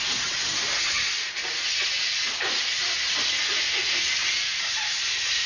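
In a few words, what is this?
air gun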